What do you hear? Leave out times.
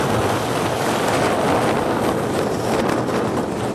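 Wind rushing over the microphone of a camera mounted on the car's hood, mixed with tyre and engine noise from a car driving along a winding road.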